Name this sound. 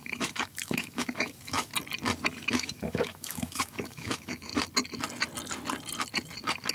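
chewing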